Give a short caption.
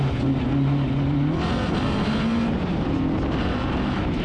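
Renault Clio F2000-class rally car's engine heard from inside the cabin, revving up and dropping back again and again as it is driven hard through the gears on a gravel road, over the steady noise of tyres on loose gravel.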